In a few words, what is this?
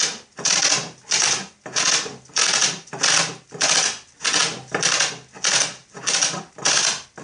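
masking tape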